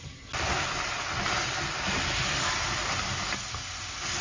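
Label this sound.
frying meat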